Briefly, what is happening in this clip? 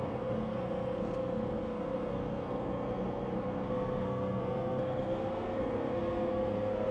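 Jaguar X-Type driving on a wet road, heard from inside the cabin: a steady engine hum over tyre noise, its pitch gently rising and falling with speed.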